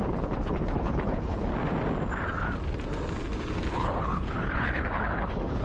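Wind buffeting the mountain bike's camera microphone and knobbly tyres rumbling over a dirt-and-gravel trail at speed, a steady loud rush. A few brief squeals rise and fall partway through.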